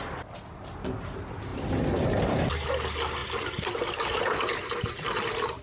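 Water running into a stainless steel dog bowl, swelling about two seconds in, followed by a run of light clicks and rattles.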